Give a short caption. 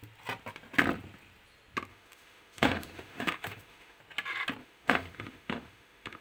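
Scattered clicks and knocks of a CPU cooler and its fan cable being handled and fitted onto a motherboard, hard plastic and metal parts tapping together at irregular intervals.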